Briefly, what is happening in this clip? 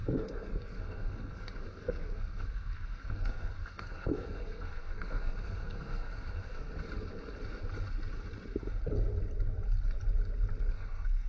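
Muffled water noise picked up by a camera held underwater: a steady low rumble with a few short gurgles and knocks.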